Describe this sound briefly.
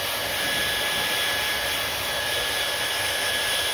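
Handheld hair dryer blowing steadily: a rush of air with a faint steady motor whine.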